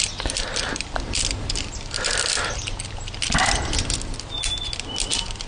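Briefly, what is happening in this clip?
Climbing carabiners clicking and clinking together as they are worked loose and unclipped from a carabiner rappel setup on a harness.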